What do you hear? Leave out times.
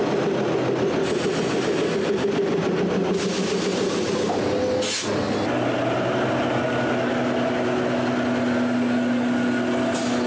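A narrow-gauge diesel locomotive's engine runs close by as a loud, steady drone of several tones.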